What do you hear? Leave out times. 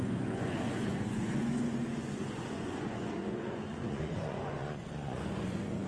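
Several BriSCA F1 stock cars' V8 engines running together, their notes rising and falling as they rev on and off the throttle round the oval.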